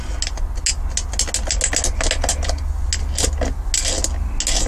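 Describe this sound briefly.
Metal clinking and rattling against a glass jar as a diecast model body is worked up and down in a jar of caustic soda stripper.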